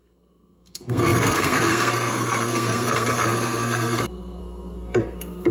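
Countertop blender clicked on about a second in and running steadily at full power as it purées frozen fruit and banana with water and juice into a smoothie, then stopping abruptly. Two sharp knocks follow near the end.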